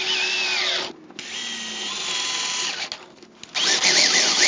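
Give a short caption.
Electric drill with a countersink bit drilling pilot holes into pine, running in four short bursts with brief pauses between them; the whine rises in pitch as the drill spins up.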